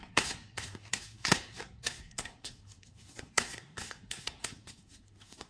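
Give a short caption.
A deck of oracle cards being shuffled by hand.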